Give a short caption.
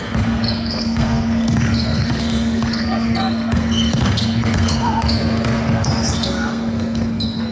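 Basketball game sounds in a large gym: a ball bouncing on the hardwood court, short high sneaker squeaks and indistinct calls from the players, over a steady low hum.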